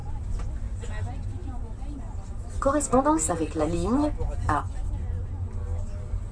Agn s at work MaisonDuTourisme RadioFreeRobots